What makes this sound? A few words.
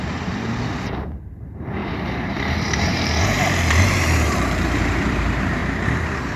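car engine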